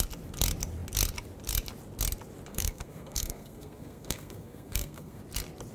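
A 3/8-inch drive ratchet clicking in short bursts, about two a second, as it is swung back and forth to run the fill plug into the rear differential housing and snug it up.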